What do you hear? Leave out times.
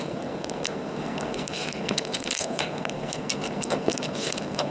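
Paper and foil wrapper of a stick of chewing gum being torn and unwrapped right at the microphone: irregular crinkling rustles and many sharp crackles.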